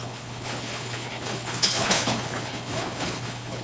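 Small dog panting, with a few short breaths about two seconds in, over a faint steady low hum.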